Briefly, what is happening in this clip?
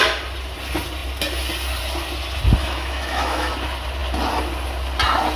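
A metal spoon stirs and scrapes thick chicken curry in an aluminium kadai, over a soft sizzle.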